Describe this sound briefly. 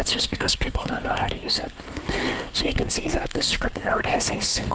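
Whispered speech: a man talking in a whisper, with sharp hissing consonants throughout.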